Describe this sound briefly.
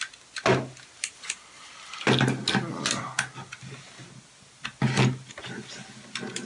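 Clicks and rattles of a plastic RC transmitter and a toy RC motorcycle being handled and switched on while pairing, in several short bursts.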